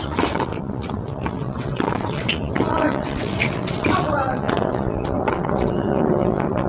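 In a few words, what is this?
ball impact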